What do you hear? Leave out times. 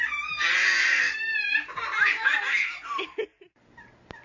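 A baby's belly laughs trading with an adult man's loud, playful laughing and shouting, in bursts.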